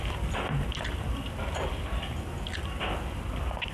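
Close-miked eating sounds: chewing and wet mouth smacks with scattered sharp clicks, as fried tilapia and rice are picked apart with the fingers and eaten, over a low steady hum.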